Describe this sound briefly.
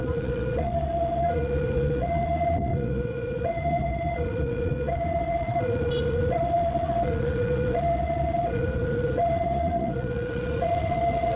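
Railway level-crossing warning alarm sounding from its horn loudspeaker.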